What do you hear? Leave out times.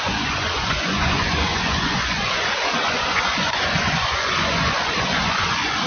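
Shallow, fast-running creek rushing over rocks: a steady hiss of moving water, with an uneven low rumble underneath.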